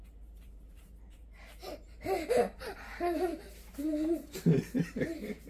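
Laughter in several short bursts, beginning about one and a half seconds in.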